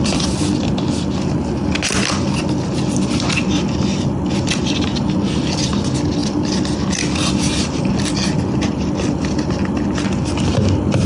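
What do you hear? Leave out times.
Cardboard Apple Watch packaging being handled: boxes and sleeves slid apart, opened and set down, giving scattered soft taps and sharper knocks against a faint steady low hum.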